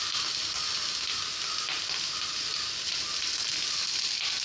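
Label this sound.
frying pan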